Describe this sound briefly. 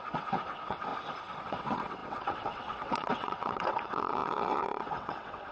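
Narrow-gauge railway carriage rolling along the track, heard from inside, with wheels clicking and rattling over the rails continuously.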